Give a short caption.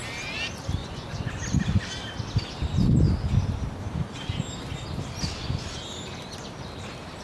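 Small songbirds chirping and singing with short, high calls and trills throughout. Irregular low rumbling thumps come through.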